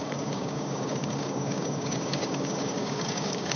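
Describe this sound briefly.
Electric drivetrain of a radio-controlled scale truck running steadily as it tows a trailer: a low motor and gear hum with a thin high whine, and a few sharp clicks.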